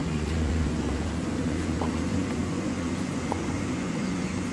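Steady low rumble of background noise, with two faint short squeaks about two and three and a half seconds in.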